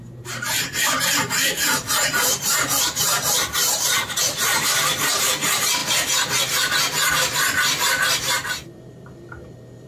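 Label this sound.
knife sharpener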